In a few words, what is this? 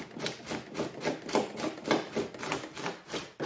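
scraping foam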